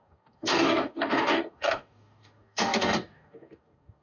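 A small hand tool scraping and filing a notch in a cable cover, in four short rasping strokes over the first three seconds, cutting a side exit for the inverter's cables.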